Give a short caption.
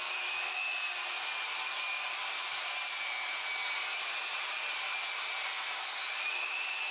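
Makita 9741 wheel sander running under load, its abrasive wheel scouring the weathered surface of an old Douglas fir log. A loud, steady high whine over a rough scrubbing noise, the pitch rising and falling slightly a few times as the wheel is pressed into and eased off the wood.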